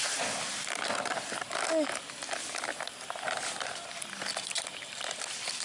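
Rustling and crinkling as baby monkeys move about on a lap against clothing and a paper diaper, with scattered clicks and a brief voice-like sound about two seconds in.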